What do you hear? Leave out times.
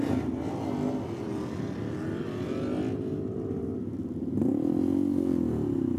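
Several motorcycle engines idling with a steady low rumble, heard through a helmet camera.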